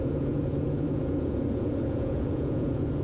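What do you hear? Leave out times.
LET L-410's twin turboprop engines and propellers droning steadily in descent, heard inside the cockpit. The low propeller hum swells and fades slightly and irregularly.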